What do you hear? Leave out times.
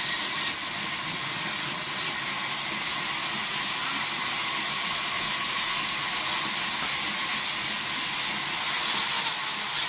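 Vertical band saw mill's blade cutting through a wooden log.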